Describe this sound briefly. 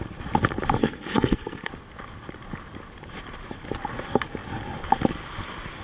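Snowboard sliding and scraping over packed snow.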